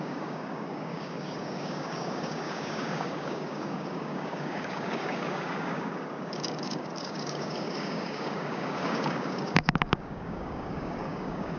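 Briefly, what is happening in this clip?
Small sea waves washing over the shallows, with wind buffeting the microphone, rising and easing in slow swells.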